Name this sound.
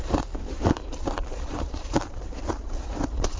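ice chewing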